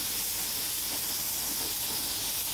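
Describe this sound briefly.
Compressed-air paint spray gun hissing steadily as paint is sprayed onto the car body.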